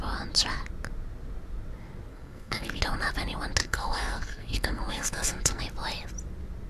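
A woman's voice whispering close to the microphone in two phrases, with a pause of about a second and a half between them and a quieter stretch near the end.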